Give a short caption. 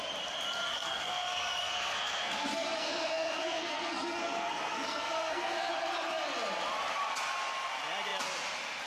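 A velodrome crowd shouting and cheering while cyclists race on the track, many voices overlapping.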